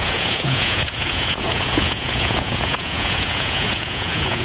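Steady rain falling on the forest leaves and undergrowth close by.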